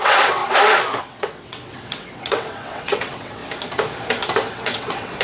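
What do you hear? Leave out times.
A spoon stirring thin, watery salsa in a bowl.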